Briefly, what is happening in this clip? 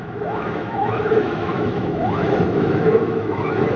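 RC monster truck's motor whining up in repeated short throttle bursts, each a rising whine, as its tyres spin and scrabble on an icy driveway.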